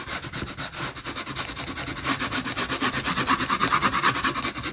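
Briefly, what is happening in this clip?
Orange coloured pencil scratching on drawing paper in quick, short, repeated hatching strokes.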